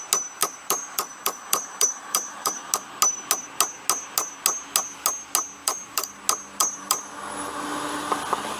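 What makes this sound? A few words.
hammer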